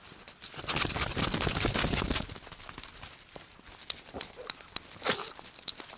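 A Shih Tzu snuffling and snorting with its nose in the snow, loudest for a second and a half about half a second in. After that come scattered sharp crunches and clicks of steps in the snow.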